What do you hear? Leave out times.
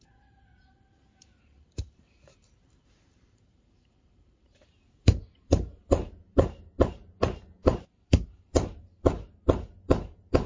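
Hammer strikes on a rivet-setting punch, setting copper rivets and burrs through a leather strap on a steel block.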